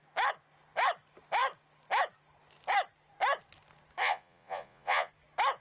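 Finnish Spitz barking steadily at a treed game bird, short sharp barks about two a second. This is the dense, loud bird-bark that marks the bird's tree for the hunter.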